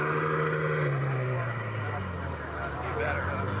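Ferrari F12tdf's 6.3-litre V12 running at low speed as the car pulls away. Its note holds steady for about a second, then falls gradually in pitch.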